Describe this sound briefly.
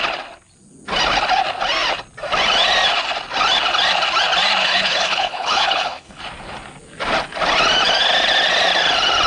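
RC car's motor and drivetrain whining steadily under power, the pitch wavering slightly.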